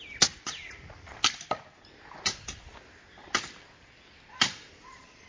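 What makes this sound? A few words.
tool strikes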